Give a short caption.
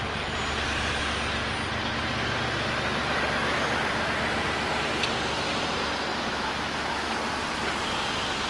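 Freight train rolling past in a steady rushing rumble.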